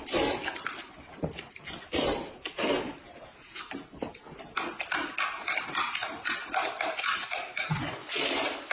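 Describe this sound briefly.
Close-miked eating: noodles being slurped and chewed.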